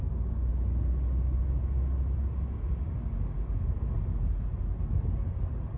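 Steady low rumble of a car driving along a road, heard from inside the cabin: road and engine noise.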